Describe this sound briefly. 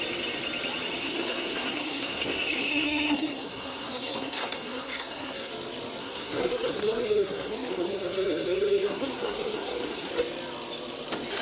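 Capstan lathe running and cutting metal, with steady machine noise and a few sharp knocks as the turret tools are brought to the work.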